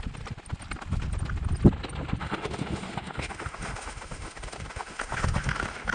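Footsteps crunching and clattering on loose rock scree as hikers walk downhill, an uneven run of steps, with one sharp knock about one and a half seconds in.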